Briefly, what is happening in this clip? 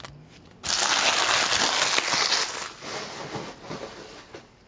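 Plastic trading-card packaging crinkling as it is crumpled by hand.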